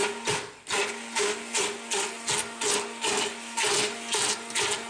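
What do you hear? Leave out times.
Immersion stick blender running in a stainless steel pot, puréeing steamed cauliflower with butter, chicken stock and heavy cream into mash. The motor gives a steady whir.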